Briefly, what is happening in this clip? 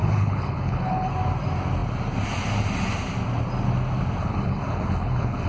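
Scania DC09 five-cylinder diesel engine and driveline of an articulated city bus running under way, heard from inside the passenger cabin as a steady low rumble with road noise.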